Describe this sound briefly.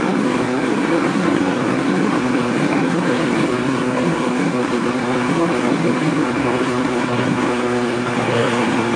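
Cessna 206's six-cylinder piston engine and propeller running steadily on final approach, heard from inside the cabin with airflow noise.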